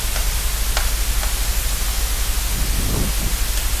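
Steady low hum with a few faint light ticks in the first second and a half, as a stylus taps and draws on a smartboard's glass screen.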